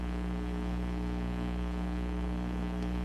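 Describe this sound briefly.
Steady low electrical mains hum with a faint hiss underneath.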